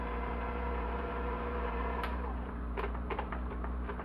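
Electric hand mixer motor running steadily at low speed with its beaters lifted out of the batter, stopping with a click about halfway through. A few sharp clicks and knocks follow as the beaters are taken out of the mixer.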